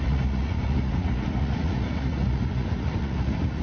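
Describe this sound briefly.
Freight train cars rolling past, a steady loud rush of steel wheels on rail.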